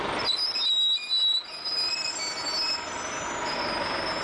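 High-pitched brake squeal from a city transit bus as it slows through a turn: several thin tones that shift and come and go, starting about half a second in, over street traffic noise.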